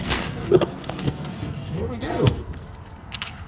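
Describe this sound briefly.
Cardboard shipping box being torn open and handled.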